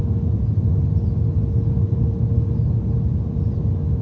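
Steady low outdoor background rumble with a faint steady hum that stops near the end, and a few faint high chirps; no club swish stands out.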